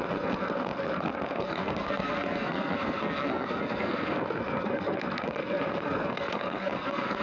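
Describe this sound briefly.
Wind rushing over a bicycle-mounted Garmin VIRB action camera's microphone and road-bike tyres on asphalt at about 25 mph in a group ride, with a steady hum and scattered sharp clicks and ticks from the bike and road.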